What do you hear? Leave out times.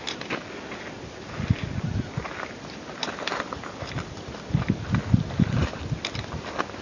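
Footsteps on a loose rocky trail: boots crunching and clicking irregularly on gravel and scree.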